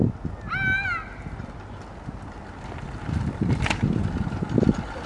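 A toddler gives a short, high-pitched squeal about half a second in. Later comes a low rolling rumble with a click, from stroller wheels on asphalt.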